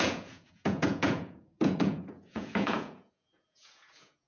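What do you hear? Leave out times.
Tongue-and-groove cedrinho ceiling boards knocking and clattering against each other and the wooden jig as they are pushed into place by hand. The knocks come in quick runs, with three louder bursts and quieter scattered knocks between them.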